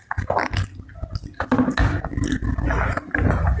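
A person chewing a mouthful of rice eaten by hand, a run of irregular short wet clicks and smacks from the mouth.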